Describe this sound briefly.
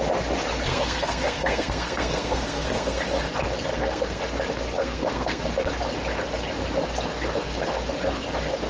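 Aquarium water bubbling and trickling steadily, with many small ticks of splashing and a low steady hum underneath.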